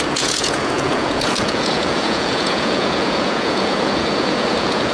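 Steady rushing of a fast-flowing river, with a few faint clicks in the first couple of seconds.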